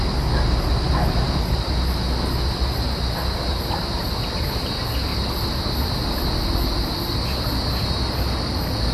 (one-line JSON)
{"title": "青蛙阿婆的家, 埔里鎮桃米里 - In the woods", "date": "2015-09-04 06:15:00", "description": "Cicada sounds, Insect sounds, Birds singing, Dogs barking\nZoom H2n MS+XY", "latitude": "23.94", "longitude": "120.94", "altitude": "475", "timezone": "Asia/Taipei"}